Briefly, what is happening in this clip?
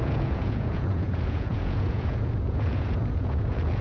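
Off-road side-by-side driving fast on a dirt desert trail: a steady engine-and-drivetrain rumble whose pitch rises and falls several times as the throttle changes, with heavy wind noise on the microphone and scattered clicks and rattles from the rough ground.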